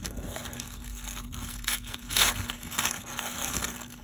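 Tissue paper being unwrapped and crumpled by hand: irregular crinkling rustles, loudest a little past the middle.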